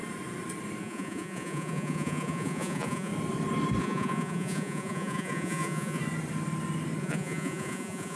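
Automatic car wash running over the car, heard from inside the car: a steady rumble of the brushes and cloth curtains with water and foam spraying on the body, growing a little louder about one and a half seconds in, with a thin steady whine and a few sharp clicks.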